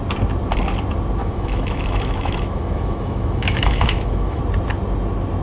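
Typing on a computer keyboard: several short runs of key clicks, the loudest cluster about three and a half seconds in.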